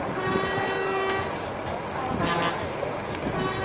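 A vehicle horn sounding in several blasts: a long one near the start, a short one past the middle and another near the end, over the chatter of people.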